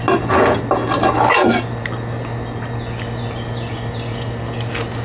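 Knife and fork clinking and scraping on a plate as a steak is cut, with one sharp clink about a third of a second in; the clatter stops after about two seconds.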